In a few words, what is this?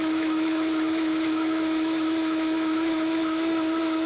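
blender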